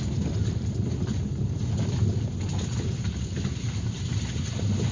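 Car driving over a rough, stony, wet dirt track, heard from inside the cabin: a steady low rumble of engine and tyres on the uneven surface, with a few faint ticks.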